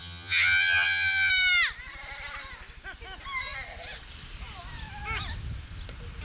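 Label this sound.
child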